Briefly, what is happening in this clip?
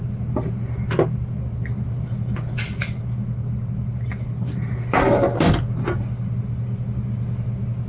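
Die-cast metal toy cap gun being unscrewed and taken apart with a screwdriver: scattered sharp clicks and clacks of small metal and plastic parts.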